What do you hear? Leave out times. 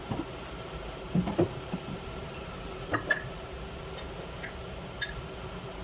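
Onions, tomatoes and spices sizzling and bubbling in oil in an aluminium pressure cooker, a steady hiss broken by a few short pops and knocks.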